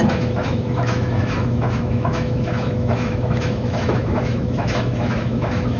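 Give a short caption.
Butter melting and foaming in a nonstick frying pan, sizzling with irregular small crackling pops over a steady hum.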